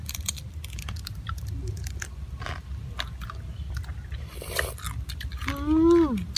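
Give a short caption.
Grilled crab being eaten by hand: crunching and chewing of shell and meat, with many short, sharp cracks and smacks.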